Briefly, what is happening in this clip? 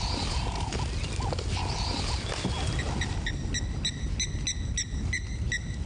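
A steady low rumble with repeated animal calls.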